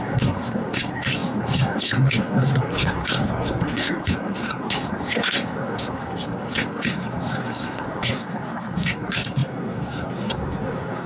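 A deck of tarot cards shuffled by hand: a run of quick, irregular, sharp card clicks, dense at first, then sparser, dying away about nine and a half seconds in.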